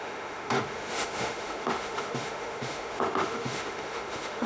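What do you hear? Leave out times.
Microwave oven running with a short hum.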